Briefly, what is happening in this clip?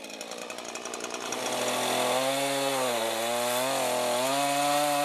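Small two-stroke Stihl MS150 chainsaw cutting wood.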